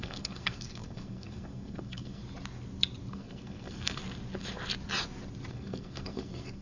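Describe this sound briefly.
Close-miked chewing of salt-and-vinegar potato chips and chicken burger: soft crunches and mouth clicks scattered throughout, over a low steady hum.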